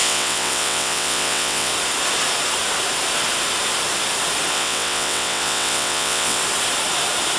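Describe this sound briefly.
Lectra CNC fabric cutting machine running: a steady airy hiss, typical of the suction under its cutting bed.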